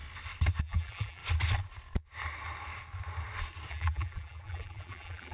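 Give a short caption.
Suzuki RM85 two-stroke dirt bike running, heard as a muffled low rumble through a helmet-mounted GoPro's housing.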